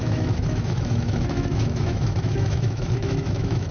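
Automatic tunnel car wash heard from inside the car's cabin: water spray and spinning cloth brushes working over the body and windshield, a loud, steady rumble with hiss.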